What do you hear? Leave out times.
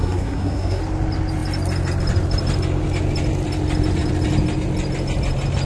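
Steady low hum of an engine running, with a faint rapid high ticking over it.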